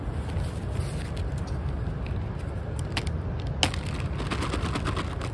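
Foil food pouch being torn open and its crinkly mouth pulled apart: a sharp snap about three seconds in, then a second and a half of dense crinkling, over a low steady rumble.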